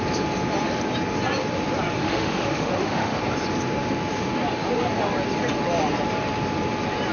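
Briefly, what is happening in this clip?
Steady cabin noise inside a Boeing 787-8 airliner on final approach with flaps extended: engines and airflow making an even rush, with a thin steady tone over it. Passengers talk faintly in the background.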